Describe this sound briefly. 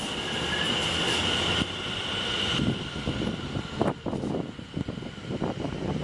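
London Overground electric train running slowly past at close range, its wheels clicking over the rail joints beneath a low rumble.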